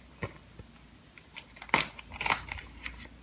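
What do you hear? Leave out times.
Small clear plastic zip-lock bag crinkling and crackling as it is handled and opened. Sparse clicks come first.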